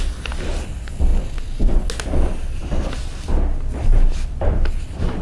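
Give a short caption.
Paper being handled.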